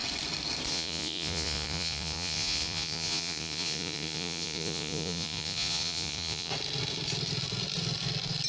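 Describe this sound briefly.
Stick arc welding on steel plate: the electrode's arc gives a steady crackling sizzle, with a low engine-like drone underneath.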